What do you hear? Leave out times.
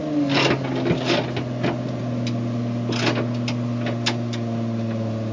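Sharp metallic clicks and taps of a socket and spanner on the underslung spare wheel carrier's support bracket as its nut is tightened, over the steady hum of an idling engine.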